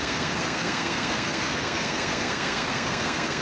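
Steady rush of the Brooks River flowing fast over shallow rapids below Brooks Falls: an even, unbroken water noise.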